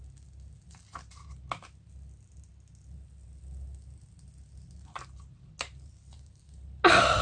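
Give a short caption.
Soft scattered creaks and rustles of a silicone mould being peeled off a cured resin tray.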